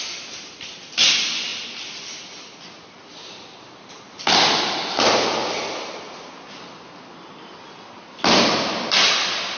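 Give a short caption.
A long wooden spear swung and thrust through tai chi spear movements, its rushing swishes broken by sharp thuds that echo in a large hall.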